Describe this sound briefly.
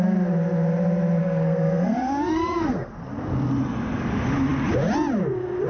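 FPV freestyle quadcopter's brushless motors and propellers whining as the throttle is worked.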